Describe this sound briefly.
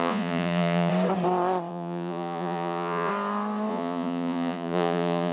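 Rally cars driven flat out one after another, their engines held at high revs with sharp rises and drops at gearchanges and lifts.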